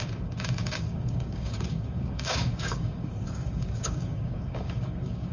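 Light rustling and small clicks of artificial flower stems and dry moss being handled as a heart pick is pushed into a styrofoam-filled box arrangement, with one sharp crackle a little before halfway through. A steady low hum runs underneath.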